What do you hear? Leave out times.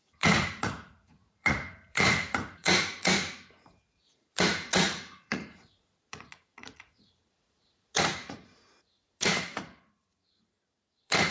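Hammer blows on a hand impact driver, struck to break loose seized screws on a throttle body.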